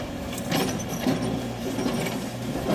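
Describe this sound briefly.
Backhoe loader's diesel engine running steadily while its digging arm works, with about five sharp metallic clanks and knocks from the bucket and linkage.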